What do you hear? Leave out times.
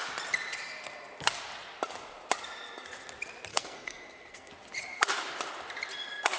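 Badminton doubles rally: a shuttlecock struck back and forth by rackets.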